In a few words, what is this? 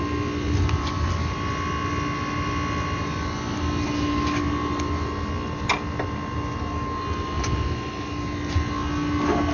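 machine hum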